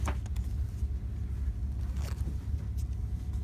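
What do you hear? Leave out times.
Steady low rumble of store background noise, with a few light clicks and taps as cardboard cake-mix boxes and plastic frosting tubs are handled on a metal shelf.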